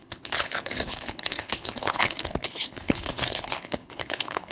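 Foil wrapper of a Pokémon trading-card booster pack crinkling and tearing as it is pulled open by hand: a dense run of sharp crackles.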